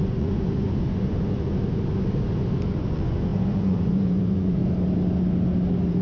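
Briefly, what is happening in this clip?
McLaren 570S's twin-turbo V8 accelerating at around 240–265 km/h, heard from inside the cabin over heavy wind and road noise.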